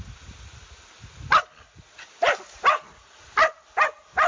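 McNab dog barking: six short, sharp barks in quick succession, starting about a second in, as it herds the water spraying from a garden sprinkler.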